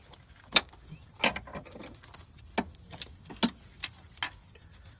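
About seven sharp metal clicks and clinks at irregular intervals, from hand tools and parts being handled in a car's engine bay.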